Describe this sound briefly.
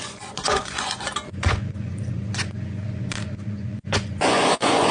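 A knife cutting through crispy pork belly skin, making a run of sharp crunching crackles.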